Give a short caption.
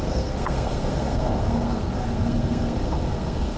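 Small birds chirping in short repeated phrases over a steady low rumble.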